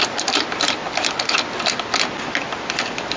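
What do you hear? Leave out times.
Small metal clicks and ticks as screws are set into an AK-47 receiver and turned with a hex key to fasten a VLTOR stock adapter. A few scattered clicks come first.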